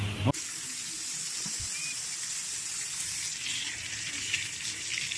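Tap water running steadily into a sink, starting about half a second in.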